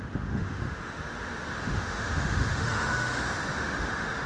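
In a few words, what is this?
wind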